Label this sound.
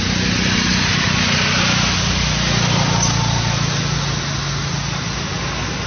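traffic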